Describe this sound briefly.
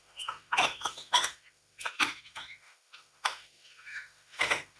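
Small geared motor being dismantled by hand: scattered clicks and knocks of its plastic casing and metal parts.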